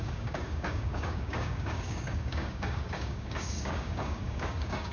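Freight train of covered hopper cars rolling past close by: a steady low rumble with frequent sharp clanks and knocks from the wheels and couplers.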